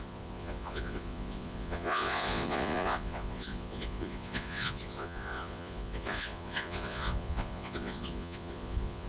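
Close-up eating sounds of spoonfuls of yogurt being taken off a metal spoon: wet mouth and lip smacks with small clicks, and one louder wet sound lasting about a second, about two seconds in.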